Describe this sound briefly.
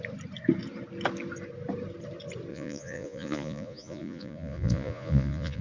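Sea water dripping and splashing around a small outrigger boat as a wet gill net is handled and fish are picked out of it, with scattered small clicks and a faint steady hum.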